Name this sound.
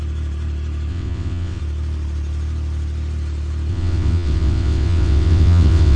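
UTV engine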